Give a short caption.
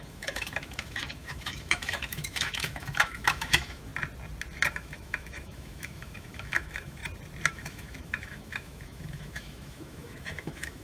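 Small clicks and plastic clatter from handling a thermal imaging multimeter's plastic case and circuit board while the camera module's ribbon cable is fitted.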